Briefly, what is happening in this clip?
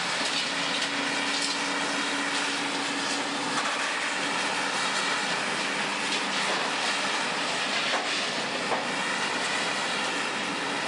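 A Bonfiglioli Squalo 2000 inclined scrap shear being loaded by a grab: heavy machinery running with a steady droning tone, while scrap metal clanks and rattles as it drops into the shear's box.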